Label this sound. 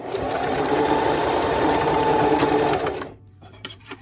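sewing machine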